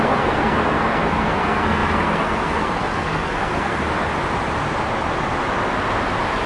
Xida Rd., East Dist., Hsinchu City - Underground lane
Traffic sound, Underground lane
Zoom H2n MS+XY
13 February 2017, 14:56